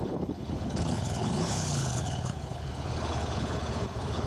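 Yamaha Stratoliner's 1854cc air-cooled V-twin running at idle, with a brief rise and fall in pitch about a second in.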